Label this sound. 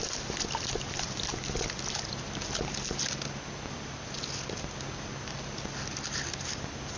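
water splashing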